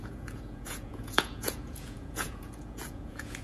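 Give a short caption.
Icing slime being stretched, folded and kneaded by hand, giving scattered soft crackles and pops, its 'sizzly' texture.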